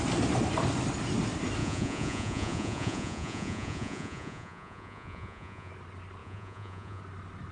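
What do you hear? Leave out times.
Train passing close by: a loud rushing rumble with rapid clatter from the wheels on the rails.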